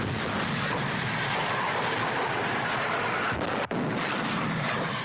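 Towed anti-tank guns firing: a sudden loud blast right at the start, then several seconds of continuous heavy gunfire noise that hardly dies away, broken briefly about four seconds in.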